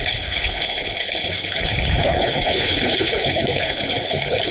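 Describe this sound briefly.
Scuba diver's breathing underwater.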